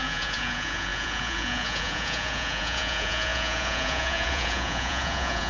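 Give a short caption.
Miniature park train's engine running as it passes close by, a low rumble that grows as it nears, with a faint whine rising slowly in pitch.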